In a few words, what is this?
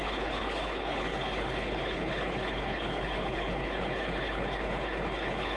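train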